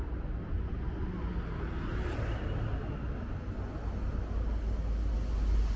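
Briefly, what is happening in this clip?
City street traffic: cars passing with a constant deep road rumble.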